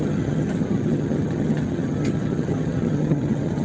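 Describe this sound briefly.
Steady cabin noise of a jet airliner in flight, heard inside the passenger cabin: the even, deep rush of engines and airflow.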